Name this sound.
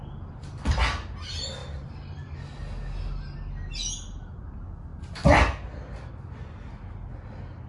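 barbell exercise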